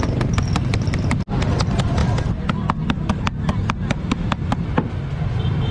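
A flat board fanned quickly over a charcoal grill, giving a rapid flapping tick about five times a second that stops about four and a half seconds in, over a steady rumble of street traffic.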